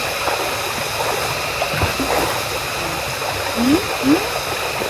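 Shallow river running over stones, a faint steady rush of water, with two short faint rising calls about three and a half seconds in.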